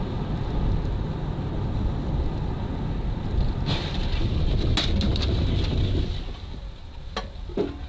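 Steady low road and engine rumble of a moving car, picked up by a dashcam inside the cabin, with a sharp knock about four and a half seconds in and two lighter clicks near the end.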